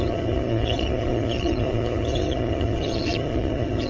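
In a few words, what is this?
barn owl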